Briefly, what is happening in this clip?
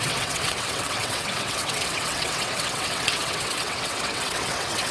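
Pork belly cubes sizzling steadily in a wok in hot oil, with a few sharp pops.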